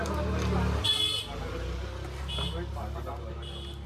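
Busy street background: a steady low engine-like rumble under distant voices, with a short high-pitched vehicle toot about a second in and two fainter toots later.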